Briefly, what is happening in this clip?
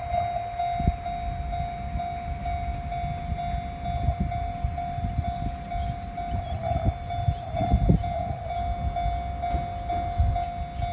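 Japanese railway level-crossing warning bell sounding a steady, unbroken tone while the crossing lights flash and the barriers are down, with wind rumbling on the microphone.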